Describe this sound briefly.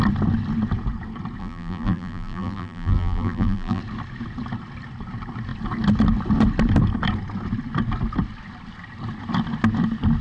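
Sailing dinghy under way: wind buffeting the microphone and water rushing along the hull, a steady loud rush broken by frequent sharp knocks and slaps.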